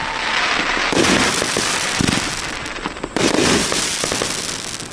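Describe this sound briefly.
Consumer 30-shot fireworks cake (Winda Spider Bot P5596) firing aerial shots.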